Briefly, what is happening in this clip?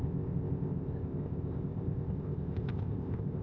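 Steady cabin noise of an Airbus A220-100 in flight, a deep even rumble of airflow and engine, with a few faint clicks.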